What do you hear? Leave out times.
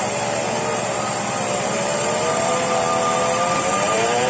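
Two-stroke chainsaw running under load as it rips lengthwise through a very large merbau log, its engine pitch wavering up and down as the cut bogs and recovers.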